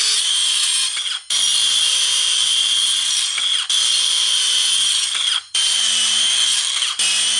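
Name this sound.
circular saw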